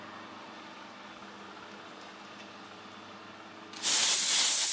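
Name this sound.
lathe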